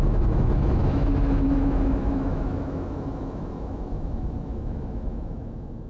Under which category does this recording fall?
Soundscapes > Other